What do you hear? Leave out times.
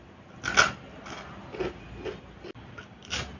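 A foil snack packet crinkling and crackling in scattered short bursts as it is handled.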